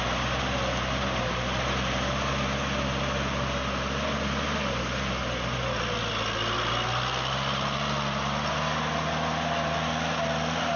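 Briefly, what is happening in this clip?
Kubota L5018 tractor's diesel engine running under load as it drives a rear rotary tiller through a flooded paddy.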